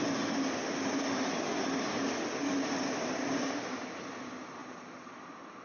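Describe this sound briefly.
A train passing through the station.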